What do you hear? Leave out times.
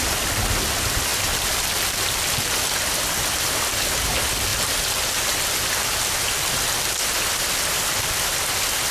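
Steady rain falling in a forest.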